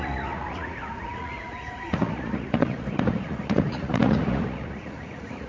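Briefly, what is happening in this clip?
Aerial fireworks shells bursting in quick succession: about a dozen sharp bangs, each trailing off in a rumbling echo and crackle.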